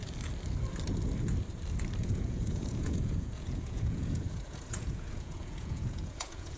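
Wind buffeting a phone's microphone on a moving bicycle, a dense fluctuating low rumble mixed with tyre noise on the road. Two sharp clicks come in the second half, typical of the bike rattling over bumps.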